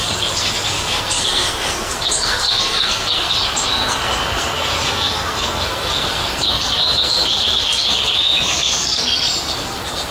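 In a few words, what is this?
songbird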